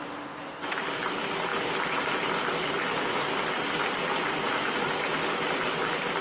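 A small pot of herbal tea with lemon and apple slices boiling hard: a dense, crackling bubbling that starts abruptly about half a second in.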